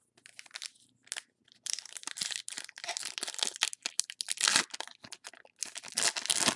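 Foil wrapper of a trading-card pack crinkling and tearing as it is pulled open by hand: a few faint rustles, then dense crackling from about two seconds in, loudest near the end.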